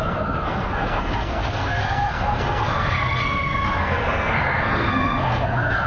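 Matterhorn Bobsleds coaster car running along its steel track: a steady heavy rumble under overlapping high, wavering squeals that rise and fall in pitch.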